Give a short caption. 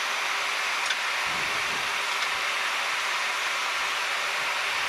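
Steady flight-deck noise of a Boeing 737 taxiing.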